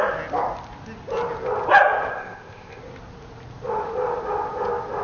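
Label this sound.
dog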